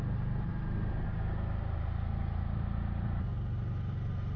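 Auto-rickshaw (tuk-tuk) engine running steadily as it drives along the road, heard from the open passenger cabin, with road noise over the low engine note.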